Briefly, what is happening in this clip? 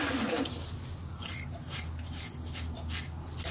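Small mill running with a drill cutting through 1/8-inch steel plate, boring a row of undersize holes to rough out a slot.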